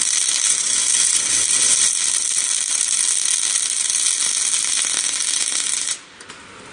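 Flux-core wire-feed welding arc crackling and sizzling steadily during an overhead pass. It cuts off abruptly shortly before the end as the arc is broken.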